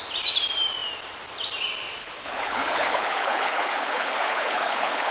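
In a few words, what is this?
stream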